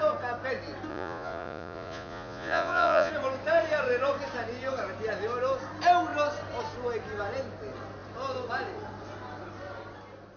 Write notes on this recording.
La joya del pacífico interpretada por el trío Dilema, Mercado El Cardonal